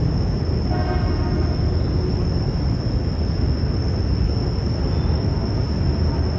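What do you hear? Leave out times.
Steady outdoor ambience: insects droning on one constant high note over a low, even rumble, with no calls from the chimpanzee.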